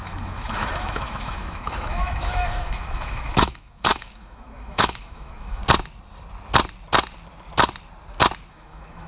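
Airsoft rifle firing eight single shots at uneven intervals, starting a little over a third of the way in, each a short sharp snap. Before the shots, rustling as the player shifts position and brings the rifle up.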